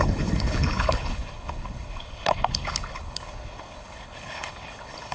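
Low rumble of wind on the microphone that dies away about a second in, then a pair of sharp clicks about two and a half seconds in, with a few fainter ticks after.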